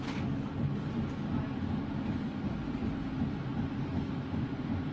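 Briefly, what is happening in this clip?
Tram running along its track: a steady low rolling hum from wheels and motors.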